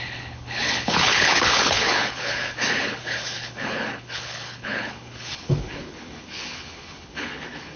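A person taking loud, gasping breaths and sniffs through the nose: a long one about a second in, then a run of shorter ones about every second. A dull thud comes about five seconds in.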